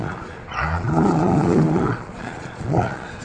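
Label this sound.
dog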